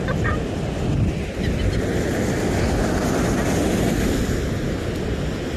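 Wind buffeting the microphone over the wash of ocean surf on the beach, with a couple of brief seagull cries about half a second in.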